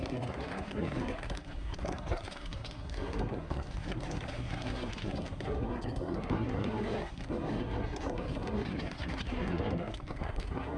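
Wind noise on a helmet camera's microphone during a fast mountain-bike descent, over a steady crunch and clatter of tyres and bike on loose rocky gravel.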